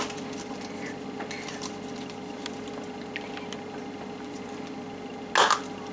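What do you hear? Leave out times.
A Kinder Surprise egg being unwrapped and handled.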